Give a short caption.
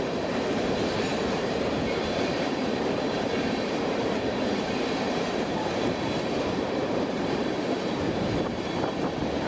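Freight train of oil tank cars rolling past close by: a loud, steady noise of steel wheels on the rails, with the clickety-clack of the wheels over the rail joints.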